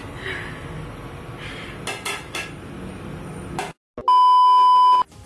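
Plates and dishes clinking as they are handled at a kitchen sink, then after a brief dropout a loud, steady test-tone beep about a second long, the tone that goes with TV colour bars.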